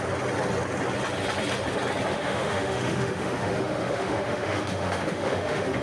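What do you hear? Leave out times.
Small homemade motorised rail trolley running steadily along the track: a constant engine drone with its wheels rumbling over the rails.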